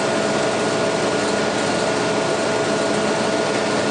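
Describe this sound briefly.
VC999 K8 automatic belt vacuum chamber packaging machine running.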